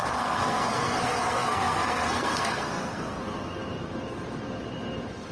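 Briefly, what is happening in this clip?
Heat gun blowing hot air over wet epoxy resin to push the white wave into lacing.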